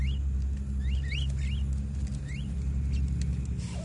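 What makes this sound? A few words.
rumble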